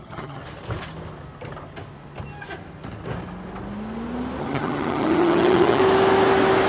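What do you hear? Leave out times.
Mack LR garbage truck's natural-gas engine winding down to idle as it stops.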